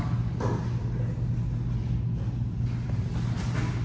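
Soft rustling of jiu-jitsu gis and bodies shifting on a mat as one grappler rolls backwards to turn his partner over, over a steady low hum.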